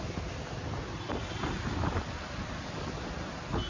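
Wind buffeting the microphone on a moving motorbike, a loud gusting rush with the bike and street traffic underneath.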